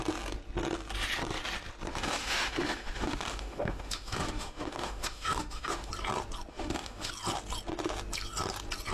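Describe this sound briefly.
Crushed matcha ice crunching between the teeth as it is bitten and chewed, many crunches in quick succession.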